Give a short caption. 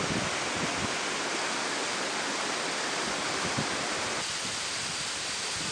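Steady rush of a fast river.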